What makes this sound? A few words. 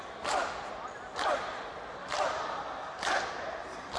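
chest beating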